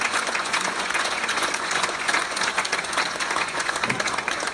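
Large audience applauding, many hands clapping at once in a steady, dense patter.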